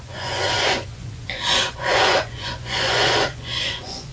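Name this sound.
blowing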